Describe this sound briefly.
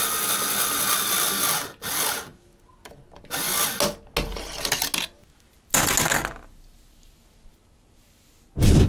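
LEGO Technic electric motors whirring through plastic gears as the wire-bending machine turns its bending head and feeds wire.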